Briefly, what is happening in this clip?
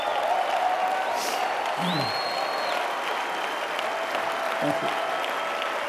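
Large audience clapping steadily, with a few brief whistles and voices over the applause.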